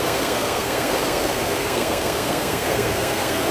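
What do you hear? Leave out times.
Steady rush of sea water and wind from the deck of a cruise ship under way.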